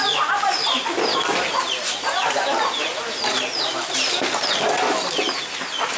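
Many birds chirping, a dense run of short falling chirps, with a few sharp knocks in between.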